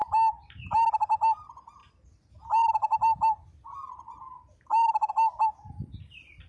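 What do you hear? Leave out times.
Zebra dove (perkutut) singing loudly at close range.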